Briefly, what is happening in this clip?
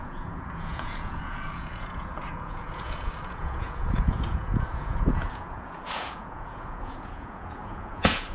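Caulking gun being squeezed to lay a bead of silicone along a wall-floor joint: irregular clicks and creaks from the trigger and plunger, with a few louder knocks, over a low steady rumble.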